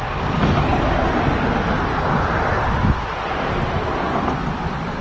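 Wind buffeting the microphone over a low rumble, with a broader rushing noise that swells through the first half and fades again.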